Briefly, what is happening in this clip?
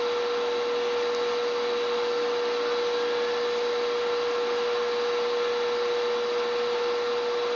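A faint, steady electrical tone: one unchanging mid-pitched hum over a soft hiss, with a few weaker tones above it.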